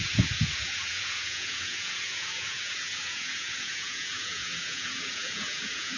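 Steady high hiss, with a few soft low thumps in the first second.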